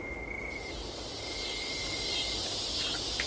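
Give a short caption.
Forest insects calling.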